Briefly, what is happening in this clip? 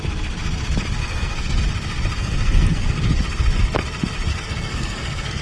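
Beier USM-RC-3 sound module on an RC truck playing a simulated truck engine sound through its small speaker, running steadily and swelling louder a few times.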